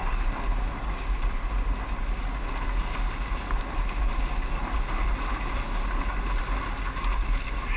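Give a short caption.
A 2001 KTM 200EXC two-stroke single-cylinder dirt bike engine running steadily while riding along a dirt trail. Wind buffets the microphone underneath it as a low rumble.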